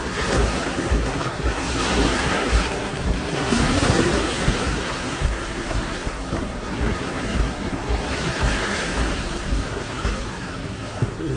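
Small sea waves washing onto the beach, the hiss swelling and falling back several times, with wind gusting on the microphone.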